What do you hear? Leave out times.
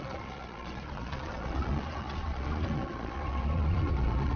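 Władimirec T-25 tractor's two-cylinder air-cooled diesel running steadily while dragging harrows across the plot.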